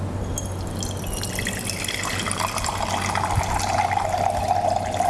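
Water running from the plastic tap of a homemade water filter into a glass beaker, filling it, the splashing growing stronger about two seconds in, over a steady low hum.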